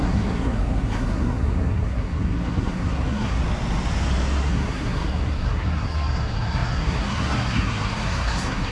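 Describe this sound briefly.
Busy city street traffic: buses and cars passing with a steady low engine rumble and tyre noise.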